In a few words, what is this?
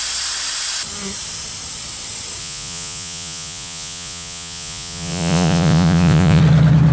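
tire deflation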